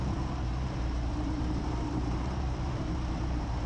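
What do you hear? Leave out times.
Willys CJ-2A Jeep driving over gravel, heard from under its chassis: a loud, steady low rumble of engine and drivetrain with tyres on stones.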